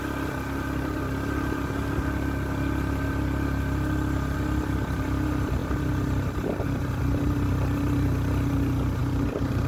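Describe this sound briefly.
Motorcycle engine running steadily while riding along.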